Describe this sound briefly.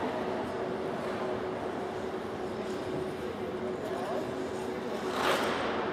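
Ambience of a large indoor ice arena: a steady hum and faint, indistinct voices.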